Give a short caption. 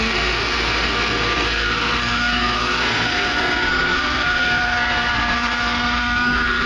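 Align 600 Nitro RC helicopter's two-stroke glow engine and rotor spooling up.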